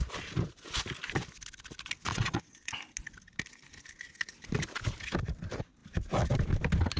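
Irregular clicks and knocks of plastic waste-pipe fittings being handled as a clamp-on strap boss is fitted to a plastic waste pipe. A cluster of heavier thumps comes about six to seven seconds in.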